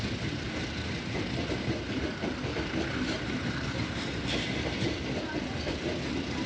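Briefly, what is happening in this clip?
Indonesian passenger train coaches rolling out of the station, a steady rumble of wheels on rail with clickety-clack over the joints.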